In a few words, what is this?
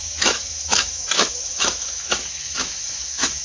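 hoe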